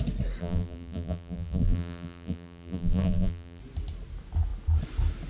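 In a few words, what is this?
computer keyboard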